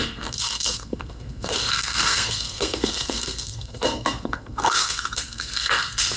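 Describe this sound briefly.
Hands handling small plastic slime tubs, prying and peeling their lids: a run of crackly plastic clicks and crinkles.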